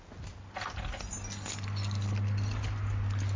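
Keys jangling with a few clicks as the key ring is handled, over a steady low hum that comes up about a second in.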